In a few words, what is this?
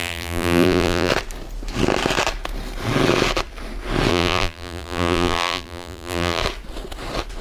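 shaved ice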